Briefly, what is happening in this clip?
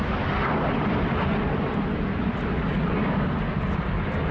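Airbus A330-200 twin jet engines at takeoff thrust as the airliner rolls, lifts off and climbs away.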